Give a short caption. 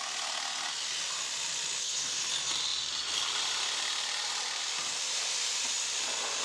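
Steady, loud mechanical din with a low hum underneath, holding without letup.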